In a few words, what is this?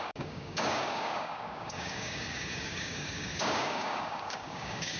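pistol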